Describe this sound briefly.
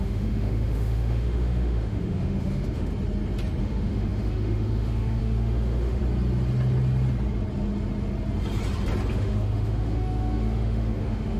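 Scania N230UD bus's five-cylinder diesel engine running under way, with road and tyre noise as heard inside the passenger saloon.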